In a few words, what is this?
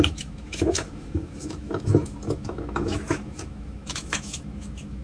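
paper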